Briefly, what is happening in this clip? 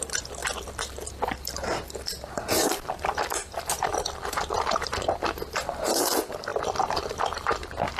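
Close-miked eating sounds: a person chewing thick noodles with a steady run of small wet mouth clicks, and slurping them up loudly a few times.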